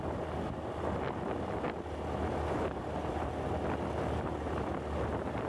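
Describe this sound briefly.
Wind buffeting the microphone of a moving vehicle, over a steady low engine drone, with no letup.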